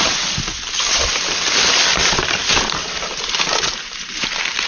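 Grass blades and dry leaf litter rustling and crackling as a gloved hand pushes through the undergrowth, with a sharp click about two seconds in.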